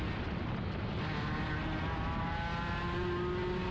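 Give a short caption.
Dirt-track race car's engine heard from inside the cockpit at speed.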